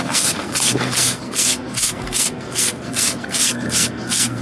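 Hand trigger spray bottle of wheel cleaner being pumped over and over, a short hiss with each squeeze at about three sprays a second.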